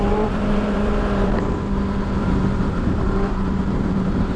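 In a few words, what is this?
motorcycle engine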